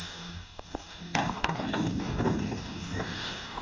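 Plastic sled sliding and scraping over thin snow as it comes down the hill toward the microphone, a loud, rough rumble that grows much stronger from about one and a half seconds in, with scattered knocks.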